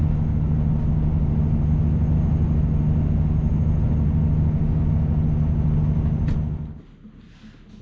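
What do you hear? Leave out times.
Semi truck's diesel engine pulling under full throttle, heard from the cab, with a high whistle climbing as it revs.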